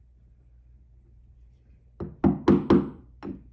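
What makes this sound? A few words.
hammer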